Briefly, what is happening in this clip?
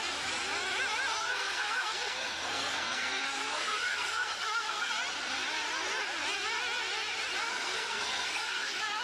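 Several 1/8-scale nitro off-road RC buggies' small two-stroke glow engines screaming at high revs, their overlapping whines rising and falling without pause as the cars accelerate and brake around the track.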